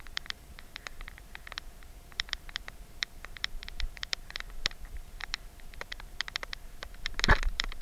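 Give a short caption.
Sponge scrubbing a soapy steel wheel rim: a fast, irregular run of short wet rubbing strokes.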